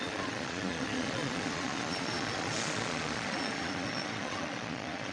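South Western Railway electric multiple-unit train rolling slowly past the platform, a steady low rumble of wheels on rail and running gear, with a brief hiss about two and a half seconds in.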